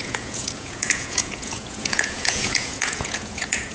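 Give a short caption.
Puppy crunching and chewing dry kibble, with scattered sharp clicks of the food pieces.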